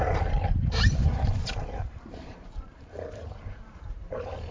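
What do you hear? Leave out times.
A Rhodesian ridgeback and a redbone coonhound play-fighting, giving repeated bursts of rough play growling.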